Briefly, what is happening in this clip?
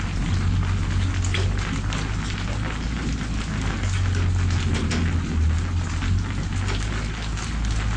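Rain falling, with many single drops clicking close to the microphone over a steady hiss and an uneven low rumble of wind underneath.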